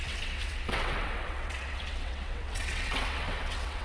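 Foil bout in progress: a few sharp clacks and scrapes from fencers' feet striking the piste and blades meeting during an attack, with a low steady hall hum underneath.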